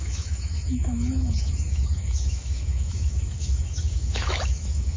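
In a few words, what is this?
fish splash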